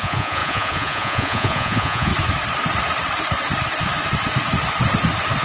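Steady machine-like hum with a constant mid-pitched tone and uneven low rumbling.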